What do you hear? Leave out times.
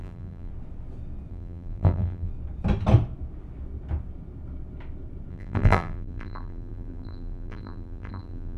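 Electric rice cooker being loaded and set.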